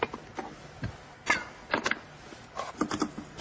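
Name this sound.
shoe polishing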